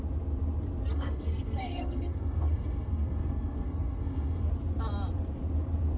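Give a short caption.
Steady low road and engine rumble inside the cabin of a Mercedes-Benz van driving at road speed.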